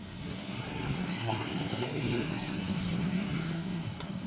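Steady stream of motor scooters and small motorcycles riding past, their engines humming together over tyre noise, easing off a little near the end.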